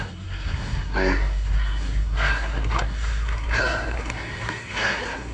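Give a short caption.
A cyclist panting hard, out of breath from the uphill climb.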